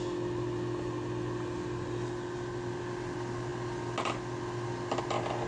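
Steady low hum of an egg incubator's fan, with a sharp click about three and a half seconds in and a couple more a second later as the egg is handled at the candler.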